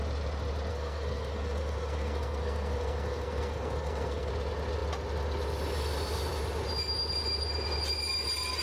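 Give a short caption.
Diesel-hauled passenger train moving through a station, with a steady low engine drone throughout.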